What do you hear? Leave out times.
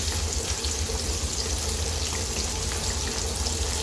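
Flour-dredged boneless chicken thighs frying in hot oil in a skillet: a steady sizzle with many fine crackling pops, over a low steady hum.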